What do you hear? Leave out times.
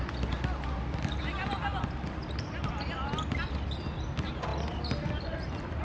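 Live sound of a youth football match: players calling and shouting to each other on the pitch, with the knocks of the ball being kicked over a steady low rumble.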